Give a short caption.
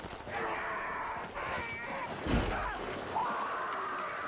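A man screaming in agony again and again as a shark bites into him: long wavering cries with short breaks between them.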